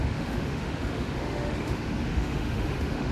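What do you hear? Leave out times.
Wind rumbling unevenly on the microphone over a steady wash of distant surf.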